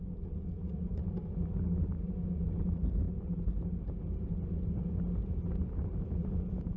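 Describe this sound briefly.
Steady wind rush over the microphone and low road rumble from a bicycle moving at speed in a criterium race.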